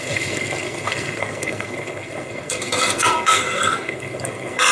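Beaten eggs poured into hot oil in an aluminium kadhai, with a faint sizzle. Then a few ringing metal clinks and, near the end, a louder knock as a stainless steel bowl and spoon strike the pan.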